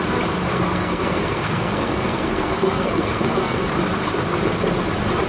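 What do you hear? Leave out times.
Steady outdoor background noise: an even rush with a faint low hum and no distinct events.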